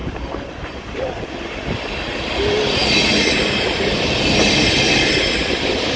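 DB Intercity 2 double-deck train rolling past at close range on curved track: a low rumble of wheels and coaches that grows louder about three seconds in, when the coaches draw level, with a high hiss and faint squeal of wheels on the rails.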